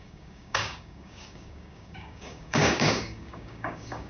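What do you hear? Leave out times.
Dough being worked with a rolling pin on a floured wooden work table: scattered soft knocks and slaps as the pin rolls and the flattened dough rounds are lifted and dropped.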